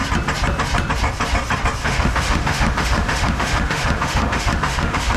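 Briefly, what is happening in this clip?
Mechanical power hammer running and pounding a red-hot iron bar on its anvil die in rapid, steady, evenly spaced blows.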